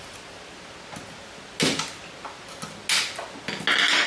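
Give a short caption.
Metal camera slider and gear being handled on a wooden table: irregular clicks and knocks as parts are picked up and set down.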